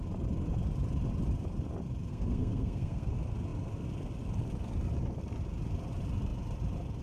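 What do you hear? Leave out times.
Motorcycle running at riding speed, with steady road and wind rumble on the microphone.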